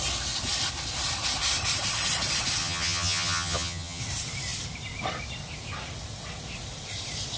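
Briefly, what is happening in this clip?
Lawn sprinkler spraying water with a steady hiss.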